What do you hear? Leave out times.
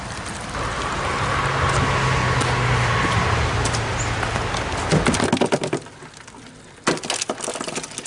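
Live crayfish crawling over one another in a plastic cooler: scattered small sharp clicks and rustles of shells and legs against the plastic, with quiet gaps between them.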